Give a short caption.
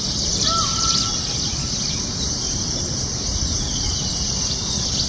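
Forest ambience.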